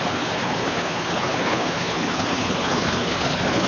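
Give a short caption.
Steady rush of breaking waves and surf with wind on the microphone, and the low, even hum of boat engines underneath as boats run through rough inlet water.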